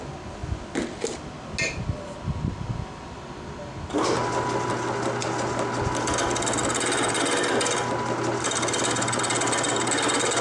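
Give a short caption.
A few light knocks.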